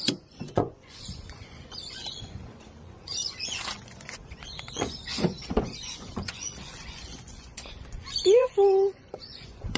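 Birds chirping in the background, with clicks and knocks from handling as the camera moves around the car. About eight and a half seconds in there is a loud, brief call that rises and then holds level.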